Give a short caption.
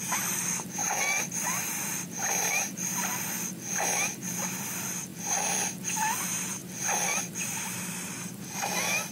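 A sleeping toddler's stridor from croup.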